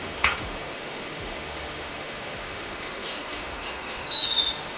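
Steady rush of a river close by, with birds chirping in a few short, high calls and one brief whistle about three to four and a half seconds in. A faint rustle or click just under half a second in.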